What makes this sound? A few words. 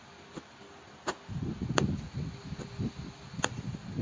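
punch needle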